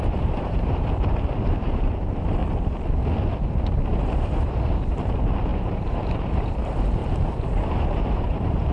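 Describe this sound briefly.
Steady rush of wind buffeting the microphone, with choppy sea water washing against the kayak.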